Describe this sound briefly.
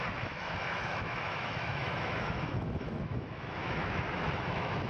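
Four Rolls-Royce RB211 turbofan engines of a Boeing 747-400 freighter landing and rolling out: a steady jet roar with whining engine tones that slide down in pitch as it passes.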